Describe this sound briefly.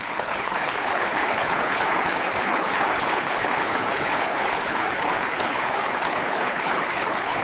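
Audience applauding.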